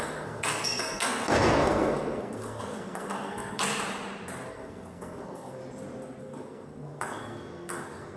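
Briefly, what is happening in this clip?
Table tennis rally: the celluloid ball clicking quickly back and forth off paddles and table, with short high squeaks from the players' shoes.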